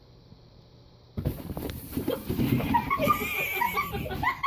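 About one and a half seconds in, loud laughter from several people breaks out, in short bleating peals, over the scuffling and bumping of a cat scrambling about in a cardboard box.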